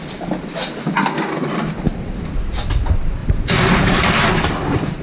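Oven door opened and a glass baking dish set onto the metal oven rack: scattered clicks and knocks, then a louder stretch of clatter lasting about a second, a little past halfway, as the dish slides onto the rack.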